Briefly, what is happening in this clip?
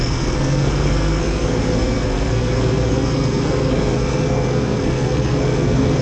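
New Holland T4.75 tractor's four-cylinder diesel engine running under way, heard from inside the cab.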